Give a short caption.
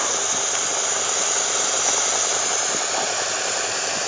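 Wilesco D14 model steam engine running.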